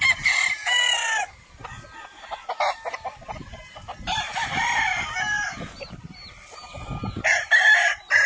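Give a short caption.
Gamecock roosters crowing one after another.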